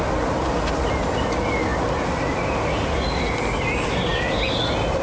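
Small songbirds chirping in short, quick notes, more often in the second half, over a steady hiss and faint hum.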